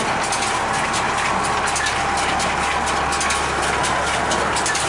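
International conventional small square baler running off a tractor's PTO: a steady mechanical clatter of rapid, irregular rattles from the pickup and drive, with the tractor engine running underneath.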